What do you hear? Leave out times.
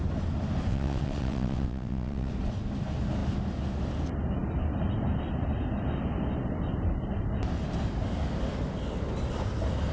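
Amtrak Silver Star passenger train passing close by, a loud, steady rumble of its cars rolling over the rails.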